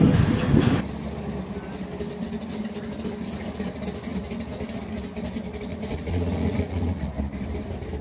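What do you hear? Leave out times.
A car engine running at low speed or idling, with people talking in the background.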